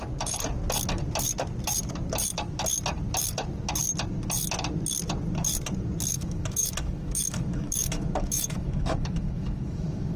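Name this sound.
ratchet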